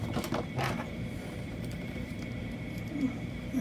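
A few faint clicks of plastic construction-toy parts being handled within the first second, over a low steady hum.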